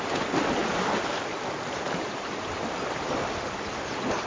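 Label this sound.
river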